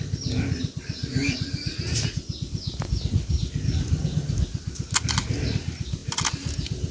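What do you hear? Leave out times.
Pink apple snail egg clusters being squashed and rubbed between a fingertip and a stick, giving a fast, dense low crackle throughout.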